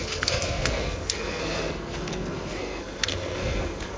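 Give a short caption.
Jumper cables being uncoiled and handled, their metal clamps clinking and rattling with a few sharp clicks.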